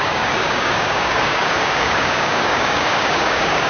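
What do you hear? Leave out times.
Steady moving-water noise around a slalom kayak paddling through gates.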